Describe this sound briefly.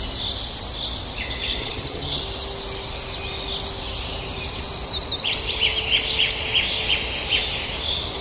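Steady high-pitched insect chorus.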